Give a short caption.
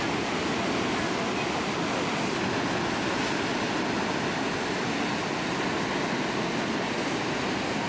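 Heavy surf breaking on a rocky shore: a loud, steady rush of crashing waves and churning foam.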